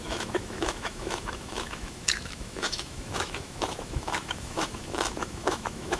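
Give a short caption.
Close-miked chewing of a mouthful of stir-fried kohlrabi noodles with julienned carrots and bean sprouts.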